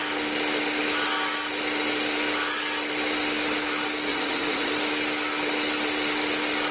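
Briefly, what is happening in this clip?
Benchtop disc sander running with a steady motor hum, as a small cross-pein hammer head is pressed against the sanding disc in short, repeated passes, each adding a rasping grind.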